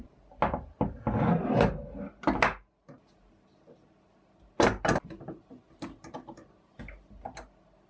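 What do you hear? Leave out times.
Restored Sanbri bottle corker being handled and worked: its brass jaws and steel lever click, knock and rattle against each other and the wooden tabletop. A dense run of clicks and knocks.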